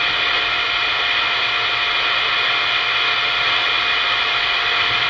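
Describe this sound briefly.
CB radio receiver putting out a steady static hiss between transmissions, with no station on the channel.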